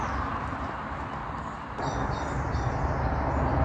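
Steady rumble of traffic on a nearby dual carriageway, with a small bird chirping repeatedly from about one and a half seconds in: short high notes in quick groups.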